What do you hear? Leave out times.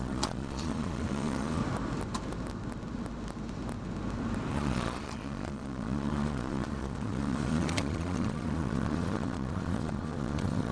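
Car engine and tyre noise heard from inside the moving car, with a steady low rumble whose engine note rises and falls through the bends. Occasional small clicks sit over it.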